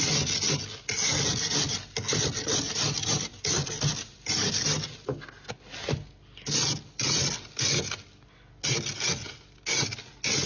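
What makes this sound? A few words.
frost scraping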